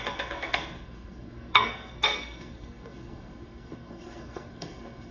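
Wooden spoon scraping and tapping dry seasonings off a small plate into a glass bowl, a quick run of small clicks, with two sharp knocks about one and a half seconds in. After that, light ticks of the spoon in the glass bowl of raw goat meat.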